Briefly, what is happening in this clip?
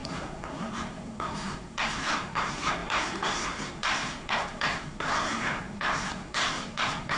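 Chalk writing on a chalkboard.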